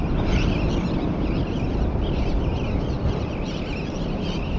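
Wind buffeting the microphone over water lapping against a kayak hull: a steady rumbling rush, after a brief drop-out at the very start.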